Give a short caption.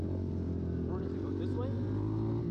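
SSR150 small-wheel pit bike's air-cooled single-cylinder four-stroke engine, heard close up from the handlebars.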